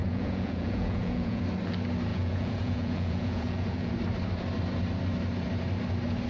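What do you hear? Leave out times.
Boat's engine running with a steady low drone, heard from inside the wheelhouse, under a constant rush of water and wind as the boat ploughs through rough sea.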